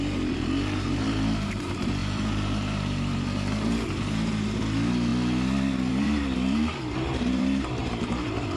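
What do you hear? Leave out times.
Beta Xtrainer two-stroke dirt bike engine pulling along a trail, its note rising and falling as the throttle is worked on and off.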